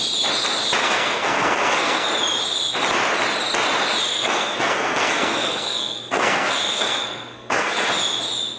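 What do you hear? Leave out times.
A string of firecrackers going off in a dense, continuous crackle, with sudden louder bangs now and then.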